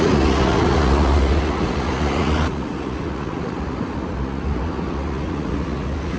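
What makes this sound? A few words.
traffic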